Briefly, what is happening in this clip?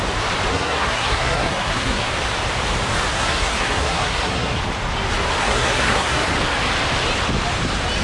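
Sea waves washing onto a beach.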